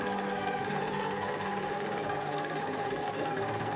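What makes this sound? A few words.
film projector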